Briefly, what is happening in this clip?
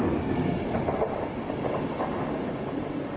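A train passing.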